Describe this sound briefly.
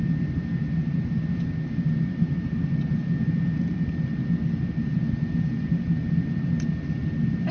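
Cabin noise of an Emirates Airbus A380-800 airliner climbing after takeoff: a steady low rumble from its four engines and the airflow, with a thin, steady high tone above it and a few faint clicks.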